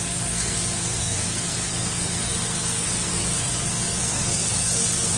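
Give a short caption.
Pressure washer spraying a jet of water onto a carpeted floor mat: a continuous hiss of spray with a steady hum of the machine under it.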